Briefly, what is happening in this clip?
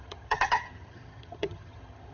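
Green-wood backpack-frame parts knocking against each other and the wooden bench.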